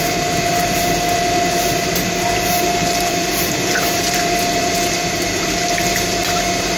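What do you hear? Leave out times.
Water running from a tank's tap and splashing onto a wet concrete floor and over hands and feet being washed, over a steady hum, with an occasional light click.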